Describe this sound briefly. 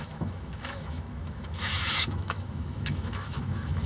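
A Takamura R2 santoku knife slicing through paper in an edge-sharpness test, with paper being handled: short scratchy swishes.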